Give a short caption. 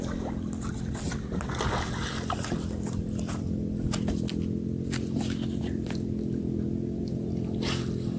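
Small splashes and water lapping around a kayak, scattered short ticks over a steady low hum.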